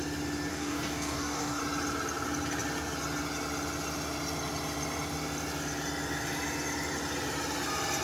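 Kubota crawler combine harvester's diesel engine running steadily as the machine creeps along on its tracks, with a steady mechanical whine over the engine note.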